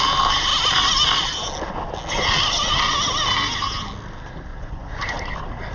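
Spinning reel whining with a warbling tone under the load of a hooked fish, in two stretches of about two seconds each and a weaker one near the end, over steady wind and sea noise.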